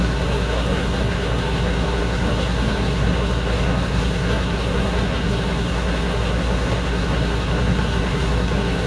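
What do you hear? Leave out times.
Honda engine of a DeWalt gas pressure washer running steadily, driving the pump of a drain hydro jetter.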